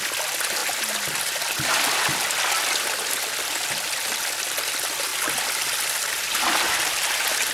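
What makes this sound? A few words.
pouring water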